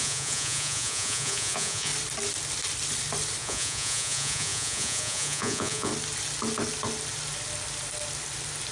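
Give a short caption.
Ground beef with garlic and onion sizzling in a frying pan, stirred steadily with a wooden spatula that scrapes and clicks against the pan.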